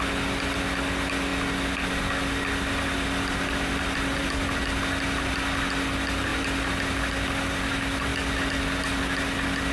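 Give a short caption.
Spoon stirring a drink in a ceramic mug.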